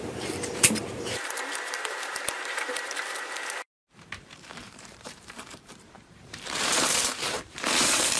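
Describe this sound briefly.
Pink slime packed with foam beads (floam) crackling and crunching as hands press and knead it, swelling with each press.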